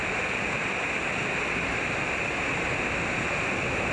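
Mountain waterfall pouring down a rock face: a loud, steady rush of falling water.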